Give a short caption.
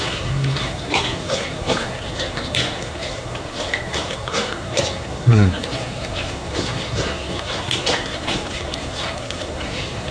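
A dog lapping water from its bowl: a long run of small wet clicks.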